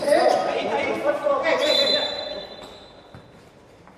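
Futsal players shouting and calling to each other in an echoing sports hall, with ball and feet sounds on the court floor. The shouting dies down over the last second or so.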